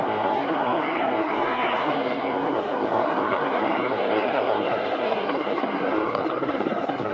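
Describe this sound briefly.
Eurocopter Super Puma military helicopter flying a low display.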